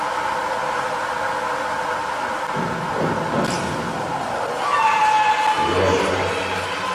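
Springboard diving from 3 metres: a low rumble as the board is loaded at takeoff, a short, sharp splash as the diver enters the water about a second later, then voices calling out from the pool deck over the steady hum of the indoor pool hall.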